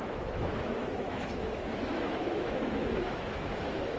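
A steady, deep rumbling roar from an erupting volcanic vent as lava surges and spatters inside the crater, swelling and easing in slow waves.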